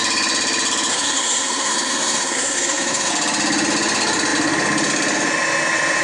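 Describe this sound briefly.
Boring/milling machine's face-milling cutter taking a resurfacing pass across the deck of a cast-iron Ford Model A cylinder head: a loud, steady rapid chatter of the cut over the steady tones of the machine's drive.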